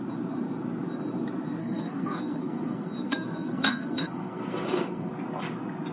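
Metal spoon stirring in a ceramic bowl, clinking lightly against the side a few times, the sharpest clink about three and a half seconds in, over a faint low hum.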